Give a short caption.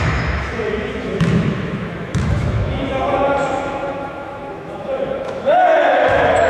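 Basketball bouncing on a wooden court, with players' voices calling out and echoing in a large sports hall.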